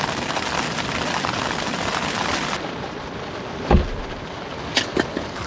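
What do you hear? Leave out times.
Steady rain falling on the tent, heard from inside, with a few knocks from things handled on the wooden camp table.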